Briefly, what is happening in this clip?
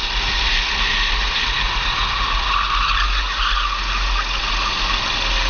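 Racing kart engine running hard, heard from an onboard camera on the kart.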